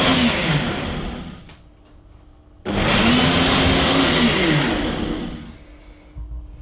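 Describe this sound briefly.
Nutri Ninja Auto-IQ 1000-watt personal blender running its one-minute auto program, blending a fruit shake.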